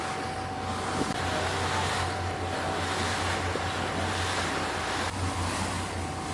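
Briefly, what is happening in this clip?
Glass-bottom tour boat under way: its engine drones steadily, with a thin steady whine above it. Wind buffets the microphone and water rushes past the hull.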